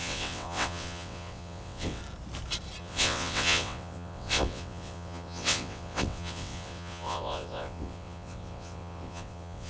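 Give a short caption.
Shovel digging into sandy soil: the blade scraping and cutting into the earth in irregular strokes, with a few sharp knocks.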